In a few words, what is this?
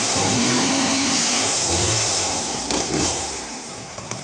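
chainsaw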